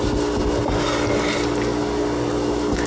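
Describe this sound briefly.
Low steady hum of a quiet kitchen, with a few faint scattered taps and clicks from a knife slicing seared venison backstrap on a wooden cutting board.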